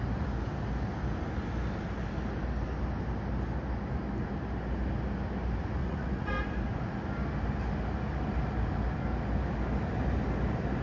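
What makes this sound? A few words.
jet engine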